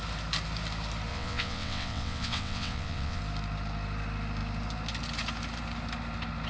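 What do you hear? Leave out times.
Cat E120B hydraulic excavator's diesel engine running steadily.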